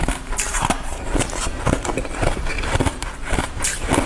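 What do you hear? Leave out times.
Close-up crunching of packed white snow-ice being chewed.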